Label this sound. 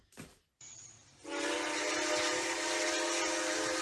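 train horn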